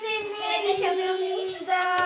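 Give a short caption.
Excited children's and adults' voices.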